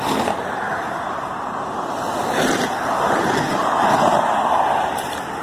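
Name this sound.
road traffic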